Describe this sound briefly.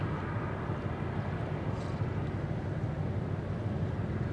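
Steady low rumble of distant dockside and ship engine noise carried across the water.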